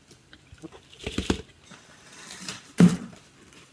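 Handling of a plastic fishbowl holding slime: soft rustling and a few light clicks, then a single sharp knock about three seconds in as the bowl is set down on the table.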